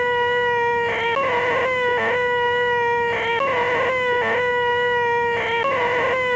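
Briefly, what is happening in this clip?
A man's voice holding a high, whining 'eeeeh' at one steady pitch, over and over in a loop with short breaks: the 'most annoying sound in the world'.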